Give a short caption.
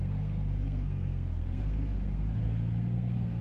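V8-swapped UAZ off-roader's engine running, heard from inside the cab.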